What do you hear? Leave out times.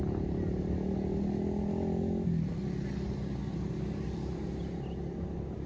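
Motorcycle engine running under way, heard from the rider's seat over steady road rumble.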